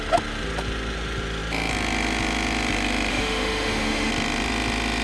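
Nespresso capsule espresso machine: a sharp click, then its pump starts just under two seconds in and runs with a steady buzzing hum while it brews a shot of espresso.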